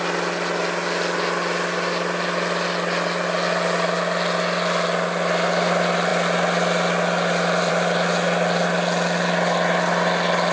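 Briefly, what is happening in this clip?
V8 diesel engine of a big four-wheel-drive farm tractor running steadily under load as it pulls a moldboard plow, its pitch holding constant throughout.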